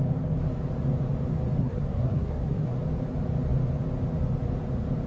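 Steady low background hum of room tone, with several faint constant tones in it and no change throughout.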